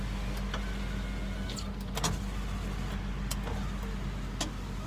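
Power window motor of a 1991 Honda Prelude Si running as a window is operated, with the engine idling underneath. A few sharp clicks come from the switch and mechanism.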